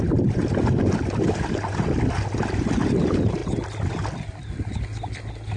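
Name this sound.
water splashing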